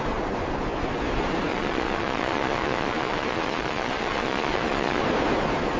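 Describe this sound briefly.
Steady rushing noise of ocean surf, an even wash with no distinct breaking waves.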